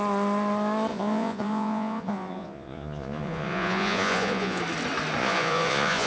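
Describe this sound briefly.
Rally cars on a tarmac hillclimb one after another at full throttle, their engines revving up and dropping back in pitch again and again through gear changes and braking for the bends.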